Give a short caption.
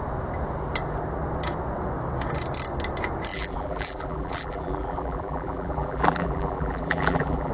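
Irregular sharp clicks and clinks of small metal parts and hand tools being handled over a steady low background hum.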